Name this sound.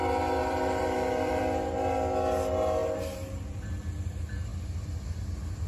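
freight train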